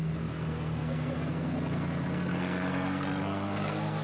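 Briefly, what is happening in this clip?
Supercar engines running at low revs as the cars roll slowly past, holding a steady low note.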